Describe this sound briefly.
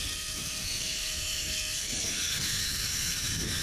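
Zipline trolley pulleys running along the cable with a high whine that slowly rises in pitch as the rider picks up speed, under a steady rushing hiss and low wind buffeting on the microphone.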